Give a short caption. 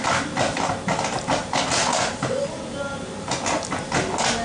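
A cat rummaging in a kitchen cupboard: irregular taps, knocks and rustles as it paws at packets and tins on the shelf.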